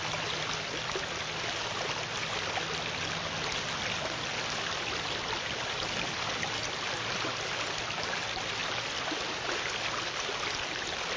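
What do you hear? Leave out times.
Steady rushing of flowing stream water, an even hiss with no breaks or changes.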